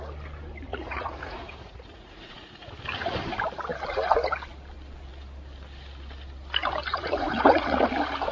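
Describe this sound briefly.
Double-bladed paddle strokes from a solo pack canoe.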